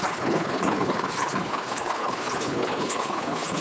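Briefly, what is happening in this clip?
A vehicle engine running steadily, with short high squeaks repeating through it.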